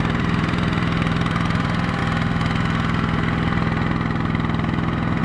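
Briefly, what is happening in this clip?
Kubota RT120 walking tractor's single-cylinder diesel engine running under load, pulling a loaded rice trailer through deep mud.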